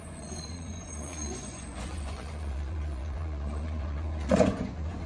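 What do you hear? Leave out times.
Recycling truck's diesel engine running steadily, with clanks and knocks of its machinery.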